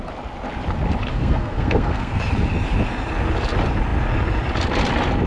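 Loud, steady rumble of wind buffeting the microphone, with a few short knocks scattered through it.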